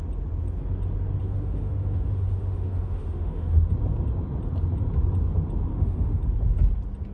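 Steady low rumble of a car moving at highway speed, heard from inside the cabin: engine and tyre road noise.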